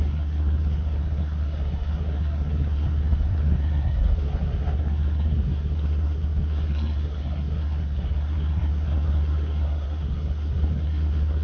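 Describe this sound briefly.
A car driving on city roads: a steady low rumble of engine and tyres that swells and eases a little.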